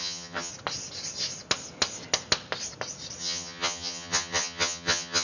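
Chalk writing on a chalkboard: a faint string of short, sharp taps and scratches, a few each second, as the words are chalked out.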